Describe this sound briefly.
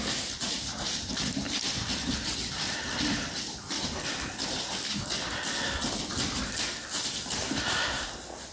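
Horse walking on the sand footing of an indoor arena, with a run of soft, irregular hoofbeats. A plastic container is dragged behind on a rope and scrapes over the sand.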